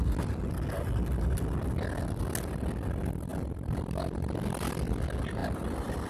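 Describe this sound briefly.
A car driving at road speed, heard from inside the cabin: a steady, low rumble of engine and tyre noise, with a few brief clicks.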